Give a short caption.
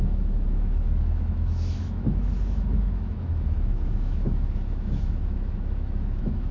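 In-cabin sound of a BMW 316d (F30) driving on wet roads: its four-cylinder diesel and tyres make a steady low drone.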